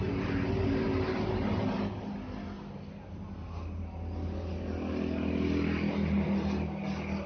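A motor vehicle engine running, growing louder and fading off twice.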